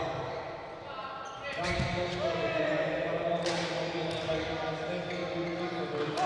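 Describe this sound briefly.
Badminton rackets striking a shuttlecock in a large sports hall: sharp hits at irregular intervals, mixed with voices talking.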